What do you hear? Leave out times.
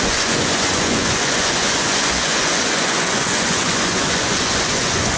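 Whitewater rapids rushing loudly and steadily around a kayak, with a deep rumble under the hiss for most of the run.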